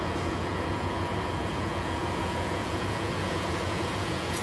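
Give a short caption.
Concrete-pumping machinery running steadily while concrete is pumped through the delivery pipe, a constant low drone with a faint steady whine above it.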